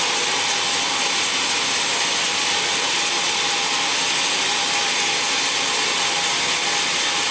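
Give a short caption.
Band sawmill blade running steadily through an old, decayed teak log, a continuous hissing saw cut through the wood.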